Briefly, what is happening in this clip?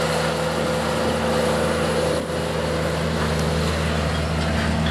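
JCB Fastrac 3230 tractor's diesel engine running steadily under load while drawing a 16 m set of Simba rolls across a field.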